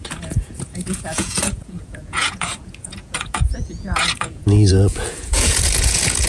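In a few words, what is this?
wood fire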